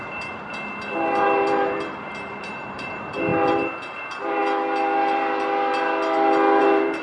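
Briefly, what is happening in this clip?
Freight locomotive air horn, several notes sounding together, blowing a run of long and short blasts that grow louder as the train approaches.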